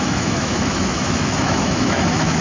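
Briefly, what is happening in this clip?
CAT 320D hydraulic excavator's diesel engine running under load as its bucket digs through broken concrete, brick and soil, with several sharp knocks and cracks of rubble against the steel bucket.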